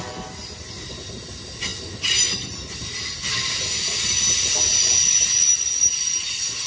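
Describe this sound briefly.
Amtrak Northeast Regional train rolling past close by: steady wheel-on-rail noise with high-pitched wheel squeal from the Amfleet coaches.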